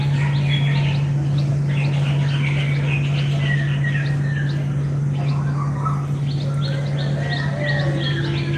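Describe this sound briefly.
Many small birds chirping and calling in short, overlapping twitters, over a steady low hum.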